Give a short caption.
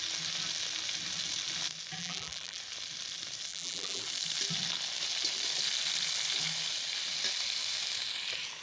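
Vegetables sizzling as they fry in hot oil in a steel kadhai, with occasional clinks of the steel spatula against the pan.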